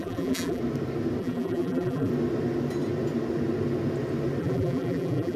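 A steady low kitchen drone runs throughout, with one light clink about half a second in, the metal spatula touching the nonstick frying pan.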